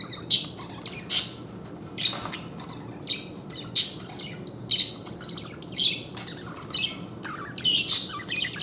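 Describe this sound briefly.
Budgerigars giving many short, sharp squawks and chirps, scattered irregularly.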